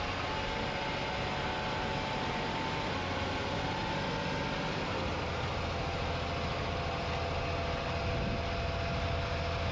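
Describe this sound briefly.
John Deere 8RX410 quad-track tractor's 9.0-litre six-cylinder diesel working steadily as it pulls away.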